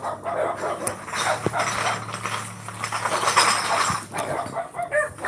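Scattered short animal calls.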